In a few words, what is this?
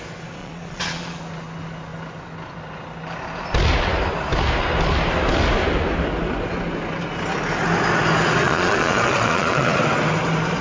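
telephone bell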